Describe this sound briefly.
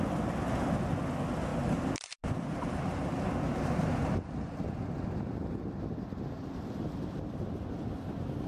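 Steady low rumble from a passing ship, with wind noise on the microphone.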